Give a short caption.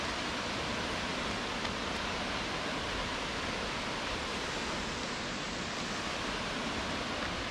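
Steady rush of Ramboda Falls, a tall waterfall pouring down a rock face, heard as an even, unbroken hiss of falling water.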